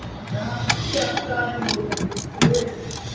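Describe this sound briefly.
Hand ratchet driver clicking in irregular bursts as it turns a fastener in a car's engine bay, with a few sharper metallic clicks standing out.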